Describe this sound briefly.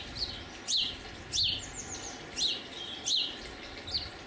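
A garden bird calling over and over.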